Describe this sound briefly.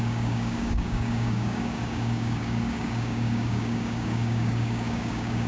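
Steady low mechanical hum over a faint hiss.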